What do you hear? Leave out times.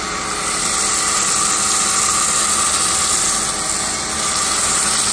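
Craftsman 1900 pressure washer running and spraying water, first through a foam cannon and later through the rinse wand.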